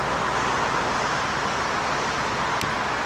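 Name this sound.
golf putter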